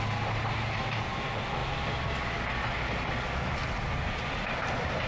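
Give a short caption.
Toyama Chiho Railway 14760-series electric train running at a steady pace, its wheels clicking sharply over rail joints several times over a steady low rumble, with a faint motor whine.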